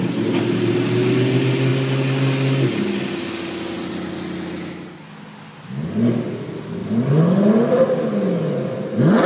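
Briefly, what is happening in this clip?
BMW M3 E92's V8 with a Herrmann valve exhaust, revved hard again and again.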